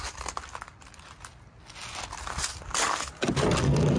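Handling and rustling noise with scattered knocks as a hand-held camera is carried out of the van. Over the last second and a half comes a loud, low, rumbling rustle, with a sharp knock near the end.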